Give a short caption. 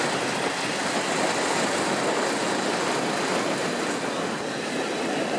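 Steady breeze blowing, a rushing noise with no distinct engine note or clicks.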